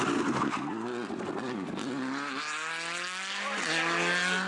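Rally car engine passing close, its note falling and wavering as it slows for the bend, then rising steadily as it accelerates away. There is an upshift about a second before the end.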